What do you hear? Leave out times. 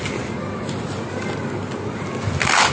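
Black hook-and-loop (Velcro) strips pulled apart again and again, each peel a crackling rip.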